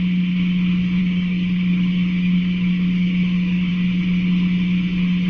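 Steady electrical hum with a constant hiss underneath; it holds one unchanging low tone throughout, with no distinct events.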